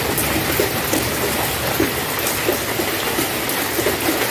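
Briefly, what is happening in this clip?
Steady rain falling, with many separate drop hits heard through the hiss.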